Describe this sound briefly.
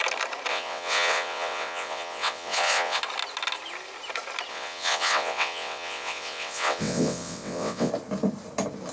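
Clicks, knocks and rattles of hand tools and hardware as the hiking-strap fittings are worked loose from a sailboat's cockpit floor.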